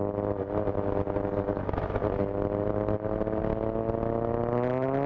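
Motorcycle engine running under way. Its pitch holds fairly steady, climbs as the bike accelerates over the last few seconds, and drops sharply near the end as it shifts up a gear. Low road and wind rumble runs underneath.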